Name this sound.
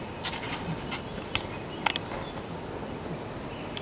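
crackling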